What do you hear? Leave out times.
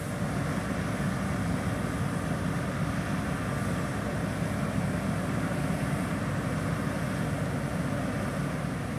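Truck-mounted water-well drilling rig running.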